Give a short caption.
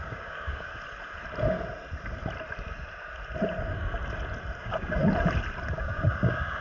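Muffled underwater water noise around a swimming snorkeler, heard through a submerged camera.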